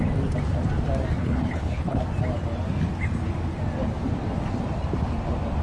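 Hoofbeats of a horse cantering on a sand arena, heard over faint background voices and a steady low rumble.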